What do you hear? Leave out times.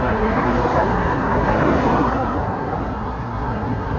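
Busy street traffic: a steady wash of road noise with several vehicles passing one after another.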